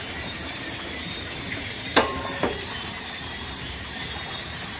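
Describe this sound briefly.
Hands shaping dumpling dough in an aluminium pot.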